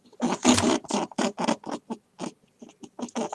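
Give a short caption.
A rabbit grooming itself.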